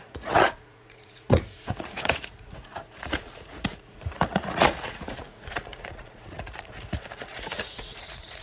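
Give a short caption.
Plastic shrink wrap crinkling and tearing off a cardboard trading-card mega box, with sharp knocks and rubbing as the box is handled and its flap pulled open.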